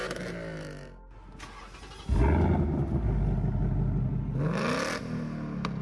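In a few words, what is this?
car exhaust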